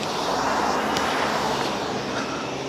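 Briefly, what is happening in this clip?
Road traffic on a busy street.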